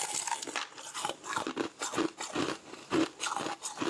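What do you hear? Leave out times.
Crunchy bites and chewing of a brittle, translucent candy-like sheet, close to the microphone.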